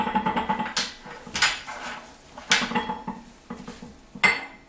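Steel gears and a wrench clanking and clinking inside a Farmall MD's open transmission case as the differential and gear clusters are turned and handled by hand: a string of sharp metal knocks, several of them loud, each with a short ring.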